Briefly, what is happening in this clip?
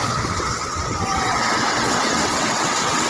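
Small waves breaking and washing up on a sandy beach.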